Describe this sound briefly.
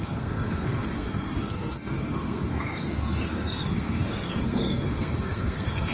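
Outdoor ambience of small birds chirping repeatedly over a steady low rumble.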